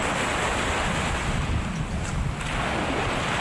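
Sea waves washing around in the shallows, swelling and easing, with wind rumbling on the microphone.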